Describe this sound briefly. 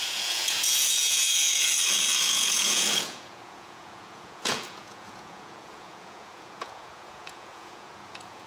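Handheld angle grinder grinding on a rusty steel roller chain, a loud high whine with a steady tone.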